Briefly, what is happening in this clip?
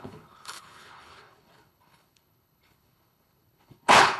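Cardboard bag box being opened by hand: a sharp knock.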